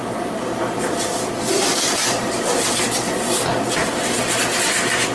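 A wooden cutting board and a sheet of cardboard being handled and laid down on a countertop: a few knocks and rustles about one and a half seconds in, then lighter rubbing and sliding.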